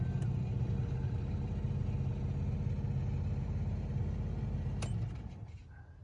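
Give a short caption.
The car's 125cc engine is started: a click.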